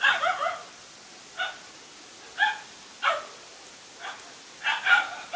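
Dogs giving short, high-pitched yips and barks, about eight in all, with a cluster near the start and a quick run of them near the end.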